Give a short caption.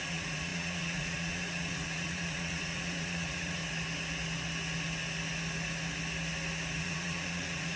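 Airbus A320's jet engines idling at the gate: a steady whine with a low hum under a broad rush of noise, unchanging throughout. The engines are being kept running because the APU is inoperative and ground power is not yet connected.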